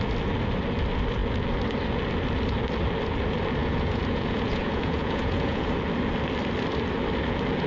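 Steady riding noise from a Xiaomi M365 electric scooter on 10-inch tires at about 20 km/h: wind rumbling on the microphone over the tires rolling on asphalt.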